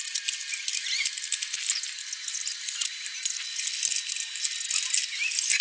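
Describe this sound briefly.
Fast-forwarded recording of house painters at work, sped up about forty times: their voices and work noises turn into a quick chatter of high, squeaky chirps and clicks, with all low sound cut away.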